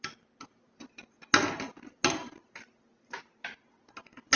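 Cutters snipping the excess leads of soldered through-hole diodes on a circuit board: a string of sharp, irregular clicks, the loudest near the end.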